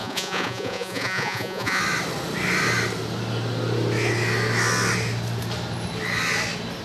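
Crows cawing repeatedly from the trees, a string of short harsh caws about a second apart, over a steady low hum.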